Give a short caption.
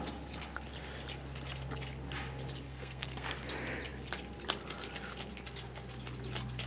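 Several opossums chewing and smacking on mixed food from a dish: a dense run of quick, wet, irregular clicks, over a steady low hum.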